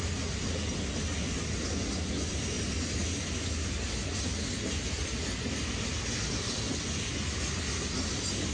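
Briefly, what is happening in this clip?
Freight cars of a BNSF mixed freight train, open and covered hoppers, rolling past close by: a loud, steady rumble of steel wheels on the rails that does not let up.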